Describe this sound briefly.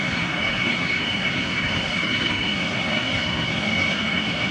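Jet aircraft engine running steadily on the ground, a loud rush with a high, even whine.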